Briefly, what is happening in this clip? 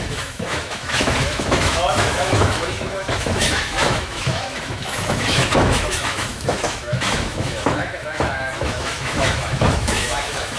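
Boxing sparring in a ring: many short thuds and smacks of gloved punches landing, mixed with footwork on the ring canvas, over voices in the gym.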